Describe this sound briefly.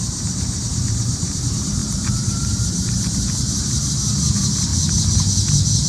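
Evening insect chorus, a steady high chirring of crickets, over a low drone of distant traffic that swells now and then.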